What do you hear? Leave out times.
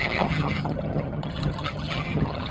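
Water splashing and sloshing around a kayak.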